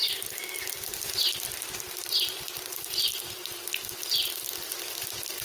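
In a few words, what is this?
stationary engine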